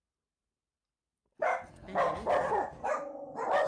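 A dog barking in a quick series of about five loud barks, starting suddenly about one and a half seconds in.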